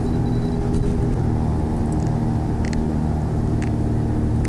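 A vehicle engine running steadily, heard muffled, with a few faint clicks.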